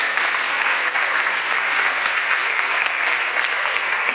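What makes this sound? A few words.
applause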